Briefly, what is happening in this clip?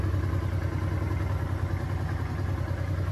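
Honda NT700V Deauville's 680 cc V-twin engine idling steadily.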